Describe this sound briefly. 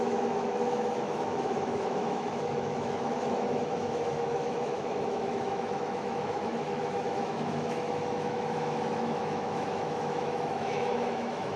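Steady mechanical drone of workshop machinery: an even noisy wash with a few held humming tones, unchanging throughout.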